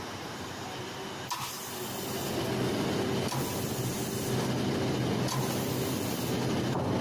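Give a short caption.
Warping machine running, winding warp yarn onto its beam with a steady mechanical hum.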